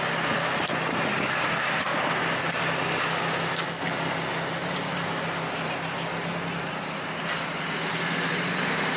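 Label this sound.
vehicle engine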